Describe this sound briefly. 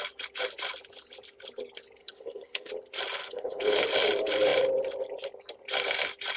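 Sewing machine stitching through leather, the needle clicking in uneven runs over a steady hum.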